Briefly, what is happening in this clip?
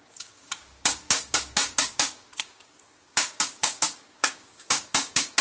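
A Dell laptop keyboard, held upside down by its metal backplate, being struck hard and fast over and over.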